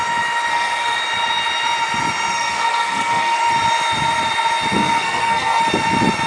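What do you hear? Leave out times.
Skylaunch wheelchair lift's powered drive raising its platform with a person aboard, giving a steady whine.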